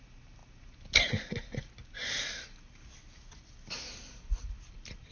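Stiff trading-card stickers being handled: a rustle with a few light clicks about half a second in, more clicks later, two soft breathy hisses between them, and a short low hum near the end.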